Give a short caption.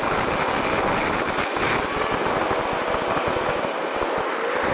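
MJX Bugs 3 quadcopter's brushless motors and propellers whining, heard through its own onboard camera, during a fast spiral descent.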